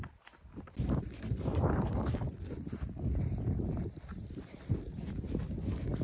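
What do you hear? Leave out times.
A runner's footfalls in Hoka running shoes, a steady rhythm of steps while running uphill, picked up by a handheld phone.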